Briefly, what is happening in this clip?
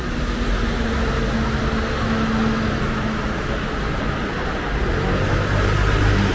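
Street traffic.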